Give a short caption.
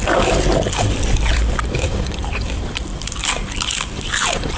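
Close-up crunching and chewing of crispy fried potato sticks.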